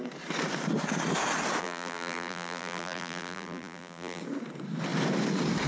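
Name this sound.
skis on snow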